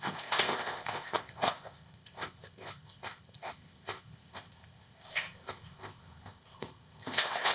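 Close-up chewing of crunchy wavy potato chips: a string of irregular crisp crunches, several a second, slowly thinning out.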